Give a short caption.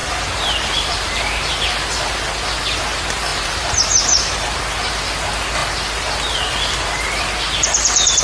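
Steady heavy rain with wild birds singing over it.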